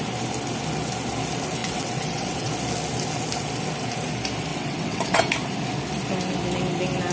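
Fish frying in oil in a nonstick pan: a steady sizzle, with one sharp clack of a utensil or pan about five and a half seconds in.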